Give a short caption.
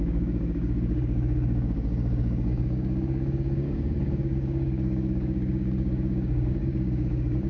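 Kawasaki Ninja four-cylinder sportbike engine running on an aftermarket exhaust while warming up on choke, unevenly, with a misfire the owner hears as not all cylinders firing after a spark plug change.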